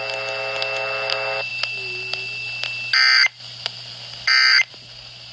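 Emergency Alert System end-of-message data bursts played through a radio's speaker: short, harsh, screeching bursts about 1.3 seconds apart, two in full and a third starting at the very end. They follow a steady buzzing tone that lasts about two seconds and then stops.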